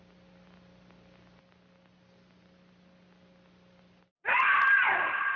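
A faint steady low hum, then a split second of silence and, about four and a half seconds in, a sudden very loud, high-pitched shriek that fades away.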